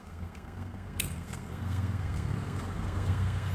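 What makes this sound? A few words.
vehicle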